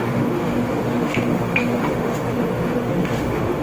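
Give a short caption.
Close-up mouth sounds of chewing boiled okra dipped in fish bagoong: wet smacks and scattered sharp clicks over a steady low hum.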